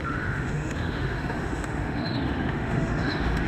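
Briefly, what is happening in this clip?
Birds calling outdoors: repeated short honking or quacking calls, with scattered higher chirps, over a steady low background noise.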